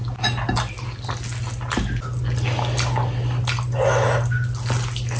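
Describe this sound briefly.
A person eating rice mixed with mashed potato by hand: wet squishing of the food and chewing with lip smacks, a dense irregular run of small clicks. A steady low hum sits underneath.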